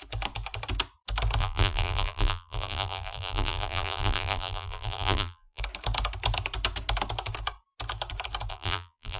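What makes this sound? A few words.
keyboard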